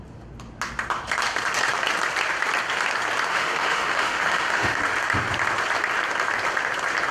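Audience applauding: after a brief lull, many people start clapping about a second in and keep up steady, dense applause.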